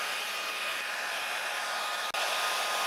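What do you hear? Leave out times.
Hair dryer blowing steadily.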